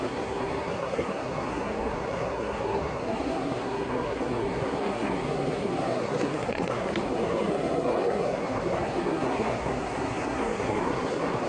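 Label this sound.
stream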